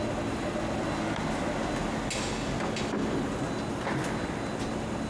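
A pneumatic ram pressing a loading plate against a reinforced van bulkhead as the load rises. Steady background noise carries several sharp clicks and a couple of short creaks falling in pitch.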